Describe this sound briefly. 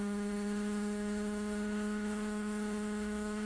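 Onboard sound of a motorcycle engine at speed on a race track, over steady wind rush.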